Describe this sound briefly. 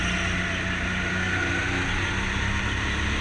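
Kart engine heard from the onboard camera, its revs rising and falling repeatedly through the corners.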